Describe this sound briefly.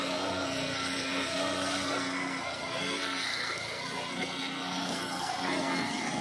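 Small petrol engine on the track-side welding unit running steadily with an even hum.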